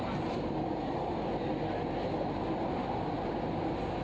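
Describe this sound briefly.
Kochi Metro train running at speed, heard from inside the car: a steady, even rumble of wheels and running gear.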